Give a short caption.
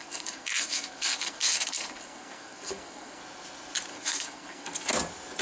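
HP inkjet all-in-one printer printing.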